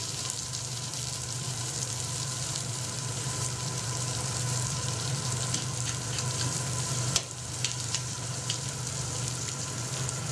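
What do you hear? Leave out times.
Food sizzling steadily on a hot teppanyaki iron griddle.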